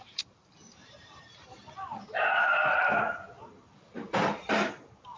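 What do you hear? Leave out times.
Mixed small sounds picked up over a video call.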